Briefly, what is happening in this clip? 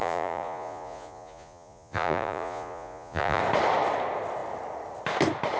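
Gunshots from a 10.5-inch 5.56 rifle.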